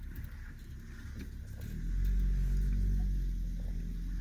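ATV engine running as the quad drives across soft bog. The engine note drops away for the first couple of seconds, with some scattered clatter, then settles back into a steady run.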